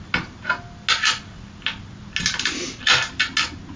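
Small Allen key tightening screws into a metal table-leg frame: a run of light, irregular clicks as the key is turned and reset in the screw head, with a brief scrape about halfway through.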